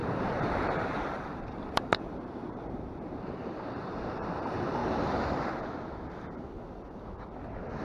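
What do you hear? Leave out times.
Sea surf breaking on a sandy beach, swelling and ebbing with each wave, with wind buffeting the microphone.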